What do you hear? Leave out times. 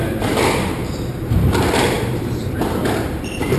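Squash rally: a run of sharp, irregular knocks as the ball is struck by the racquets and hits the court walls.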